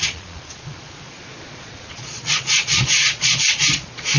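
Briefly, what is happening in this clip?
Chalk pastel stick scraped back and forth across paper in quick, faint scratchy strokes.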